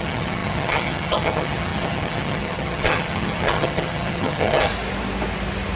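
About five short, sharp clicks and knocks, irregularly spaced, from parts being handled in a car's engine bay, over a steady background hiss.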